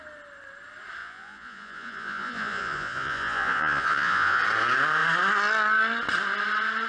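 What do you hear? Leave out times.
Modern rally car approaching the hairpin and accelerating.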